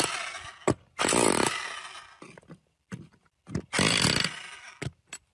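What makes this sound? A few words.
hammer drill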